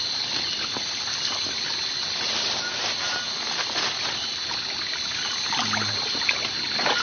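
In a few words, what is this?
stream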